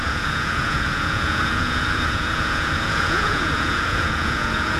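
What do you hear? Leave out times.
Motorcycle riding at speed, heard from a camera on the bike: a steady mix of engine and wind noise. Fainter engine notes from the surrounding sport bikes rise and fall underneath.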